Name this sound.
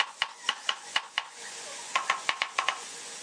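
bar clamp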